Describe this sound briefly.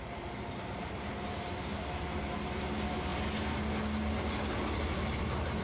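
Diesel locomotives at the head of a freight train approaching and passing close by, engines running with a steady hum and wheels rumbling on the rails, growing steadily louder.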